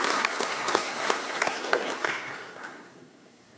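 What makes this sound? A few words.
applause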